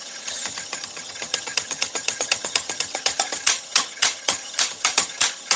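Rapid, regular clicking from a Dell Latitude C600 laptop, about four clicks a second, growing louder and sharper from about three and a half seconds in, while the slow Windows 2000 Programs menu loads.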